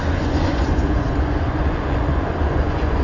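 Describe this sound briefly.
Steady low rumble with a faint hum.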